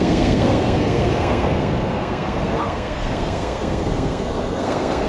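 Waves breaking and washing up a sandy shore close by, a steady rush of surf, with wind buffeting the microphone.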